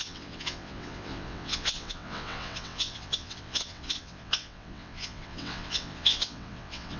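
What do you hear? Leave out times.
Balisong (butterfly knife) with metal skeletonized handles being flipped and tossed.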